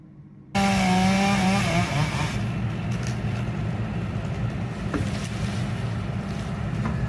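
Chainsaw cutting through ash wood. It comes in abruptly and loud about half a second in, with its engine note at high revs sagging as the chain bites, then a steady sawing noise as the cut goes on.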